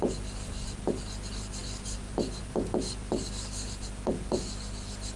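Marker pen writing on a board: about ten short, faint strokes, some in quick pairs, as letters are written out.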